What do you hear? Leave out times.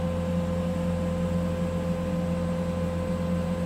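Bobcat skid steer's diesel engine running at a steady pitch while driving its hydraulic auger attachment, which is boring a fence-post hole in sandy soil; heard from inside the operator's cab.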